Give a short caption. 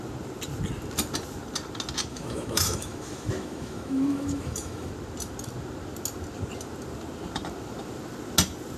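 Small metal parts and tools clinking and clicking irregularly while a child's bicycle is assembled by hand.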